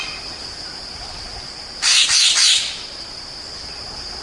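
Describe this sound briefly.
Racket-tailed treepie (Crypsirina temia) calling.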